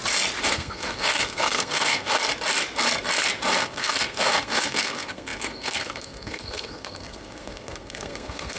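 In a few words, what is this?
bucksaw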